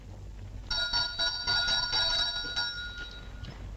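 A small bell jangling with quick repeated strokes for about three seconds, starting about a second in, then dying away.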